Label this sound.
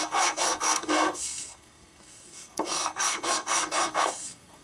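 scratch-off ticket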